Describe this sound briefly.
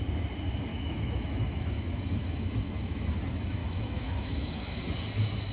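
Passenger train moving along the platform with a steady rumble.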